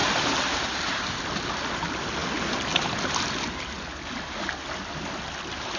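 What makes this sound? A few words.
waves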